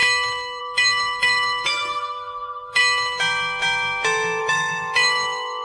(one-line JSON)
{"title": "Rue du Président Poincaré, Quesnoy-sur-Deûle, France - Le-Quesnoy-sur-Deûle - carillon de l'hôtel de ville", "date": "2020-06-14 10:00:00", "description": "Le-Quesnoy-sur-Deûle (Nord)\nCarillon de l'hôtel de ville\nRitournelles automatisées", "latitude": "50.71", "longitude": "3.00", "altitude": "21", "timezone": "Europe/Paris"}